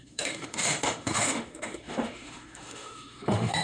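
Stainless steel saucepan of water and tea bags being handled on an electric stove: a run of scraping clatters in the first second and a half, then a louder clank with a short metallic ring about three and a half seconds in.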